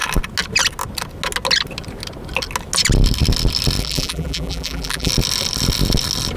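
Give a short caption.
Glass jars and a metal spoon clinking and knocking while beetroot pieces are put into a glass jar.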